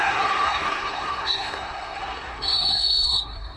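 Soccer players shouting in celebration just after a goal. About a second in, a referee's whistle gives a short peep, then near the end one steady blast of under a second.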